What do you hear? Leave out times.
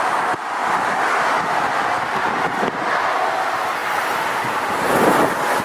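Single-engine turboprop airliner (Pilatus PC-12) landing and rolling out on the runway: a steady rush of propeller and engine noise.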